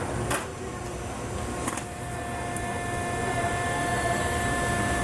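Buckwheat-noodle extruder press running over a pot of boiling water, a steady mechanical hum and whine as the dough is pressed out into noodles, with a couple of sharp clicks.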